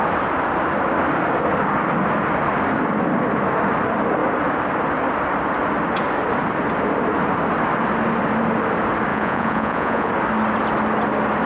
Variante à, Almada, Portugal - Garden ambience, Almada
Garden ambience @ Barreiro. Recorded with Zoom H6 XY stereo mic.